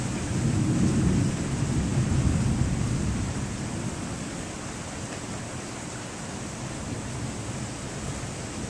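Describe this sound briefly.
Thunder rumbling over steady rain.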